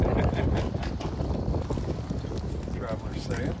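Horse's hooves clopping irregularly as it walks, with people's voices close by.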